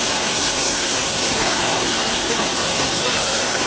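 Steady hiss of water spraying from a garden hose with a large leak.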